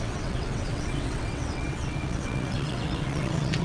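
Steady street background noise: a low traffic rumble that swells slightly near the end, with faint bird chirps. Just before the end comes a single sharp click as a xiangqi piece is set down on the board.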